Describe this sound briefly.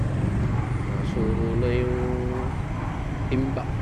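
Street traffic: the small engines of motorcycle tricycles and motorbikes running and passing, a steady low drone with a few brief louder sounds from passing vehicles.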